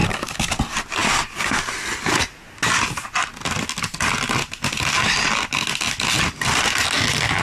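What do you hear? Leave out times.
Clear plastic packaging crinkling and rustling as a diecast model airliner is pulled from its box tray and unwrapped.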